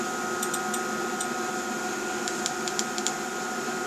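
Several faint clicks of front-panel keys being pressed on a Yokogawa LS3300 AC power calibrator, more of them in the second half, over a steady background hum with a thin high tone.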